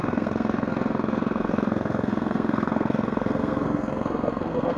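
Walk-behind motor hoe running steadily, its small engine firing in a fast even beat as the rotary tines work the soil between crop rows. The engine note eases a little near the end.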